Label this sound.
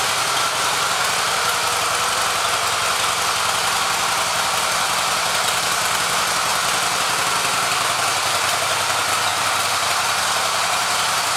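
motorcycle engine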